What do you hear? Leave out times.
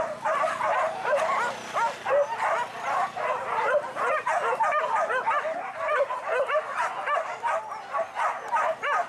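A pack of leashed hunting dogs yelping and barking excitedly together, many high yelps and whines overlapping without a break.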